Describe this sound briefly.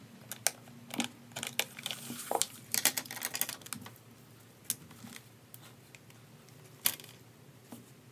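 Plastic gel pens clicking and clattering against each other and a clear plastic pen case as pens are picked out and set down on the desk.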